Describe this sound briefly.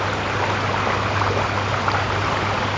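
Steady rushing noise over a low hum, with a few faint, short clicks scattered through.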